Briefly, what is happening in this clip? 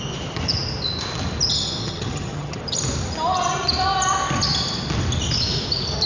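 Basketball bouncing on a hardwood court in a large indoor hall, with players' voices calling out. Short high squeaks come throughout, from shoes on the floor.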